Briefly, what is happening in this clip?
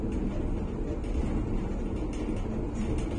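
Interior noise of a 1963 PaFaWag EN57 electric multiple unit running along the track: a loud, steady rumble and drone from the running gear, with scattered small clicks and rattles throughout.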